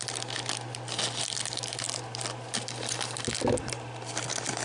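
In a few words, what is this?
plastic bag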